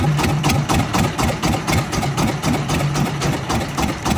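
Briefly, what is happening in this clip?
A fishing boat's engine idling with a fast, even chugging and a low hum that swells and fades.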